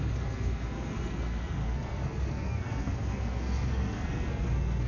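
Street ambience with a steady low rumble of road traffic.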